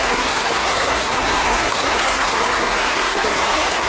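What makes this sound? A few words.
creek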